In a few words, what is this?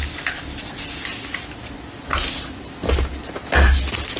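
card pack wrapper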